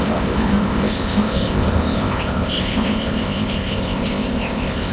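Steady low engine drone with a constant hum, unbroken throughout. Faint high chirps come in about halfway through.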